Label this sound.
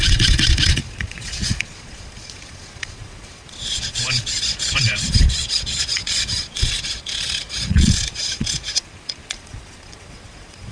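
airsoft gun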